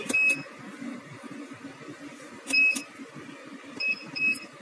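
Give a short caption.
Keypad of an MT-2704 double-beam UV-Vis spectrophotometer beeping as its keys are pressed to enter a standard's concentration: about six short, high beeps at uneven intervals.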